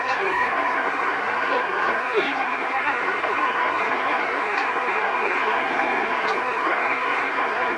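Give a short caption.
Amateur radio receiver's speaker giving a steady hiss of static, tuned to the Space Shuttle Challenger's slow-scan TV downlink while the signal is still weak.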